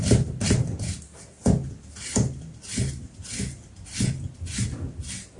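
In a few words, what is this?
kitchen knife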